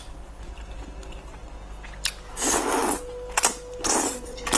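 Thick noodles being slurped into the mouth in three noisy pulls in the second half, with wet mouth clicks between them.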